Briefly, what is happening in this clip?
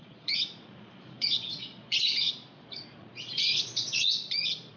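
A flock of Fischer's lovebirds calling: a steady run of short, shrill chirps.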